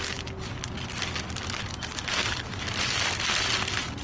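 Plastic packaging crinkling and rustling as it is handled and opened, with a louder stretch of rustling a little past halfway.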